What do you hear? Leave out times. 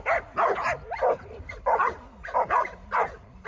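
A pack of dogs barking and yipping excitedly, with many short, overlapping barks.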